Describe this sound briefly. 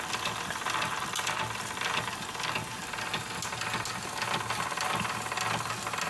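Wilesco live-steam model traction engine running slowly, its stamped metal reduction gears clattering in a steady rattle of fast small ticks that covers the sound of the steam.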